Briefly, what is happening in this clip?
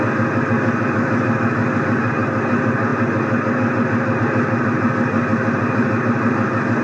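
Car engine idling steadily, with an even, unchanging hum.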